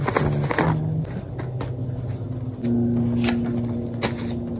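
Paper banknotes being counted by hand: bills flicked and shuffled, a string of short sharp papery flicks. A low steady hum comes in about three seconds in.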